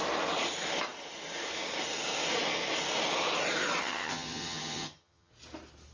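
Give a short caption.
Oxy-fuel gas torch flame hissing steadily while it preheats a steel crankshaft for welding.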